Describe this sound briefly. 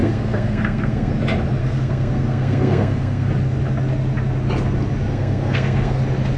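A crab fishing boat's engine and deck hydraulics running with a steady drone.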